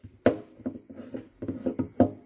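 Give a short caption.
Clear plastic containers being handled and set down on a kitchen countertop: a run of clattering knocks.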